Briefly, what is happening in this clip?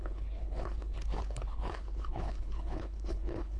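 Crunching bites and chewing of a block of frozen shaved ice coated in milk powder, close to a clip-on microphone: many crisp cracks in quick, irregular succession.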